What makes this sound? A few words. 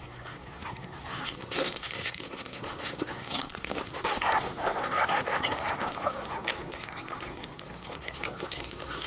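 rooster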